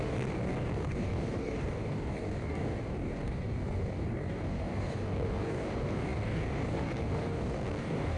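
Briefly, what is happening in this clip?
Motorcycle engine at speed, its revs rising and falling through a series of corners, under a loud, constant rush of wind and road noise on the on-board microphone.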